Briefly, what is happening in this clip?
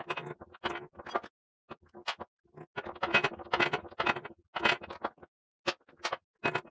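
Hand-lever arbor press forcing a square push broach through a hole in 4140 pre-hardened steel.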